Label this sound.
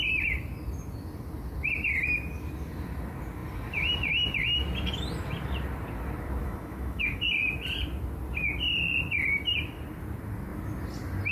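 bird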